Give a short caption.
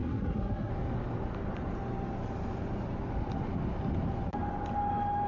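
Outdoor harbour ambience.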